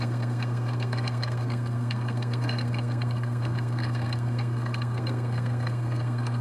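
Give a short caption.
Atlas MK-2 6x18 bench lathe running steadily under power, its motor giving a strong constant hum.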